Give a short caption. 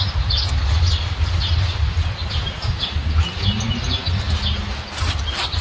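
Outdoor ambience: scattered faint bird chirps over a steady low rumble.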